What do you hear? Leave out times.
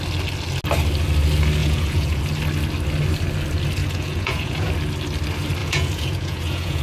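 Minced meat and mushrooms sizzling in a frying pan while being stirred with a wooden spatula, with a few sharp taps of the spatula against the pan and a steady low hum underneath.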